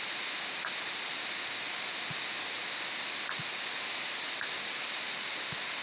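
A handful of faint, sharp computer mouse clicks, about five spread over a few seconds, over near silence with a faint steady hiss.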